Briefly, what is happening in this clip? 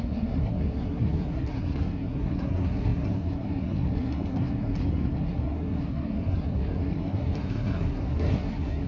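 Scania L94UB Wright Solar bus's 9-litre diesel engine working hard under acceleration, a steady, loud, low-pitched rumble heard from inside the saloon.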